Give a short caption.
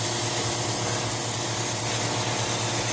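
CNC plasma cutter torch cutting 12-gauge steel sheet: a loud steady hiss of the plasma arc and air stream. Underneath is the steady droning hum of the shop air compressor running.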